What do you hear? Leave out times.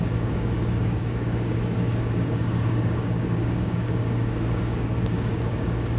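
A steady low mechanical hum over an even hiss, unchanging throughout, like a small motor running nearby.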